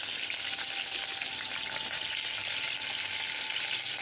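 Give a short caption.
Blanched chicken pieces shallow-frying in oil in a steel pan.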